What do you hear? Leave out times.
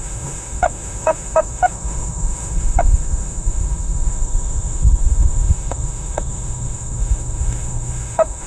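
Nokta Fors Core metal detector giving short, broken chirps as the coil sweeps over a rusty iron nail: a few scattered blips.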